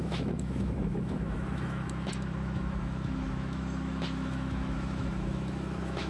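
Narrow-gauge diesel locomotive running steadily as it hauls its train, a low engine drone with a brief steady tone about three seconds in and scattered clicks.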